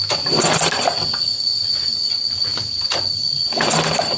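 Honda Revo single-cylinder engine being kicked over for a spark check: two short bursts of rapid mechanical clicking, about half a second in and again near the end. A steady high whine runs underneath.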